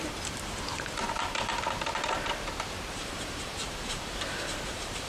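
Watercolour brush dabbing and stirring paint in the mixing well of a plastic palette: a quick run of faint, light ticks about half a second in, lasting just over a second.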